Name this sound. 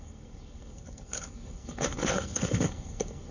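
clicks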